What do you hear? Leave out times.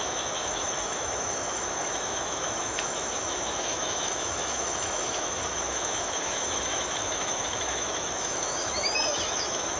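Insects trilling steadily in a high, unbroken drone over a soft hiss.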